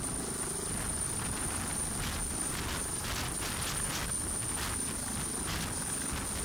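Helicopter hovering low overhead: the turbine's thin, steady high whine rides over a loud, dense rush of rotor noise and downwash.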